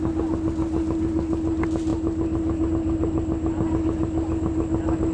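Klotok riverboat engine running steadily, a constant hum with a fast, even chug.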